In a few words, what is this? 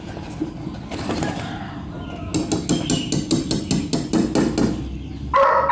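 rooster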